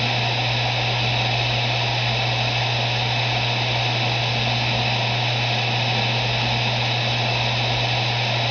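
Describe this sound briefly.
Maxtor MaXLine Plus II three-platter 7200 rpm hard drive spinning at speed: a steady low hum with an even whirring hiss above it and no seek clicks.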